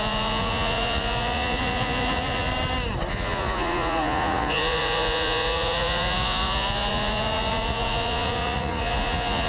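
Racing kart's two-stroke engine at full throttle, heard onboard, its pitch climbing steadily as the kart gathers speed. The revs fall sharply about two and a half seconds in and again near the end as the driver lifts and brakes for corners, then climb again.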